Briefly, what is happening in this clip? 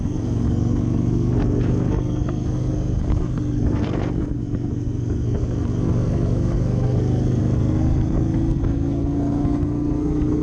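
Cruiser motorcycle engine running under way at road speed.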